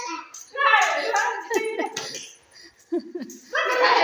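Young children's voices calling out and crying out excitedly in several short bursts, with no clear words.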